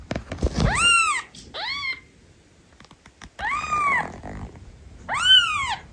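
Newborn kitten mewing: four thin, high-pitched cries, each rising and falling in pitch. Two come close together near the start, then a pause, then two more.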